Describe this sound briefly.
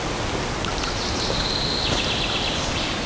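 Shallow stream water trickling over a pebble and cobble bed, a steady hiss.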